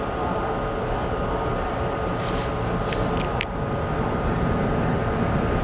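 Tokyu 3020-series commuter train standing at a platform with its doors open: a steady hum of the car's air conditioning and onboard equipment with a thin steady tone over it, and a few light clicks around the middle.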